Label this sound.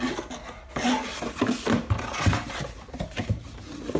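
handling noise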